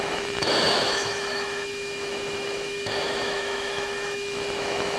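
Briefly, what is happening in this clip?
Cockpit audio from a military jet's mission recording tape: a steady hum-like tone.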